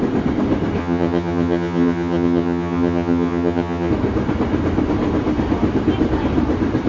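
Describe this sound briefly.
KRL Commuterline electric commuter train running along the track, heard from inside the car: a steady, unbroken rumble of wheels on rail and car-body noise.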